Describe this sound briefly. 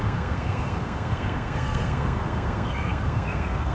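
Small birds chirping in short, scattered calls over a steady low rumble of background noise.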